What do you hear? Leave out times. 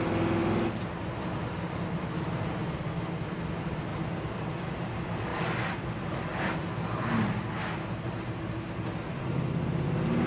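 1963 Chevrolet C-10 pickup's 350 V8 with headers and dual exhaust, running as the truck is driven. The engine note swells louder a few times.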